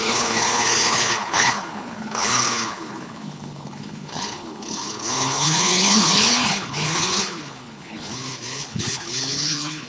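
Radio-controlled car's small engine revving up and down, its pitch rising and falling repeatedly as it is driven hard over dirt.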